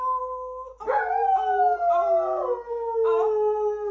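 Dog howling along to a sung tune: long, held howls, with one that slides slowly down in pitch from about a second in.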